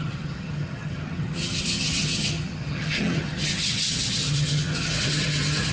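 Soft pastel stick rubbing over newsprint in quick repeated strokes, starting about a second in, with one light tap partway through.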